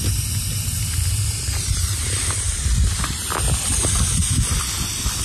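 Outdoor ambience: a steady hiss over a low, uneven rumble, with a few brief low swells in the second half.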